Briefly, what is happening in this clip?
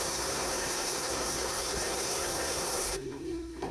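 Electric pressure washer running: a steady motor whine with the hiss of its water jet spraying an air-conditioner coil. The motor's pitch drops and climbs back a few times.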